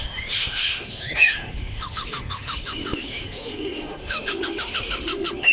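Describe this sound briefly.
Month-old parrot chicks calling: rapid stuttering chatter and scattered short squawks, with rustling and flapping as they move about.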